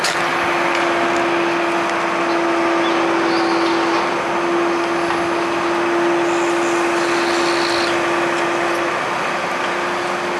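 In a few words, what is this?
ambient hum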